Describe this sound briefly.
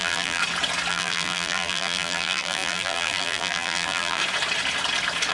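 Garden pond waterfall: a stream of water pouring from a fountain spout into the pond, splashing steadily.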